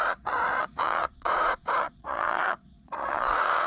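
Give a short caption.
Chicken calling loudly and harshly close by.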